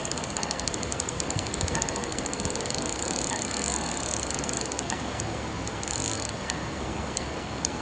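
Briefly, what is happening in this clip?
Fishing reel ticking while a hooked tench is played on a bent rod.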